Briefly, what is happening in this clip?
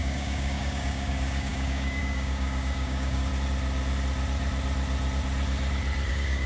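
2006 Suzuki GSX-R600's inline four-cylinder engine idling steadily through a Hindle full exhaust with its quiet insert fitted.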